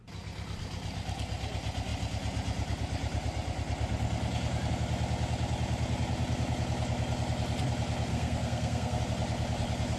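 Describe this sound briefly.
Compact tractor's engine running steadily with a fast, even pulse while its hydraulic trailer is tipped to dump a load.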